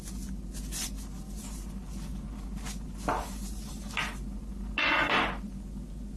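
A large, paper-thin sheet of rolled-out yufka dough rustling and swishing as it is unrolled off a wooden rolling pin and spread flat on a table: a couple of soft rustles, then two quick, louder swishes a little past halfway, over a steady low hum.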